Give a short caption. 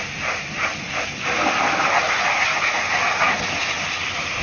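High-pressure washer jet blasting mud off a truck's chassis and wheels: a steady hiss of spray with spattering as the stream hits metal and tyres.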